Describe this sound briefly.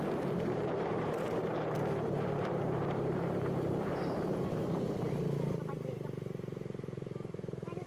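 Motorcycle engine under way with wind buffeting the microphone.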